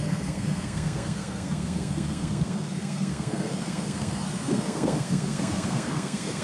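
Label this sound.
lock sluice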